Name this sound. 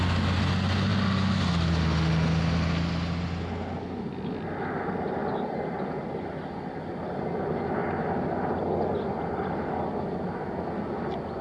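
jet aircraft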